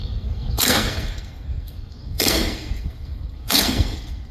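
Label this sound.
airsoft pistol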